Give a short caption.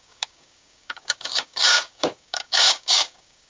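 Ratchet wrench ratcheting in short rasping strokes as the camshaft bearing cap bolts of a BMW M54 inline-six are loosened a little at a time. After faint ticks.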